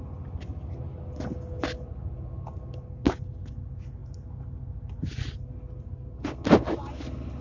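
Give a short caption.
Steady low engine rumble with a faint steady hum, broken by a few sharp knocks and rubs from fingers handling the phone.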